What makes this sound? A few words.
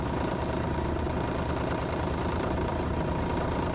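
excavator engine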